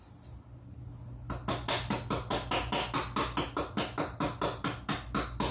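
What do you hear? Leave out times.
Spice jar of parsley flakes being shaken over a pan.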